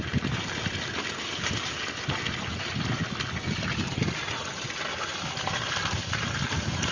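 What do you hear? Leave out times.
A stream of water pouring and splashing over raw mutton pieces in a plastic colander, as they are rubbed and rinsed by hand.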